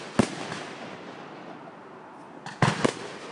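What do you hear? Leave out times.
Aerial fireworks going off close by.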